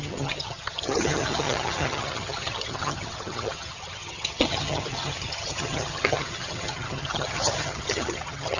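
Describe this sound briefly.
Water splashing and trickling around a kayak on a shallow river, with paddle strokes.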